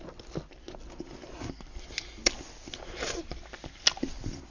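Close-miked chewing of pizza crust dipped in creamy garlic dip: scattered wet mouth clicks and soft crunches. A napkin rubs against the mouth near the end.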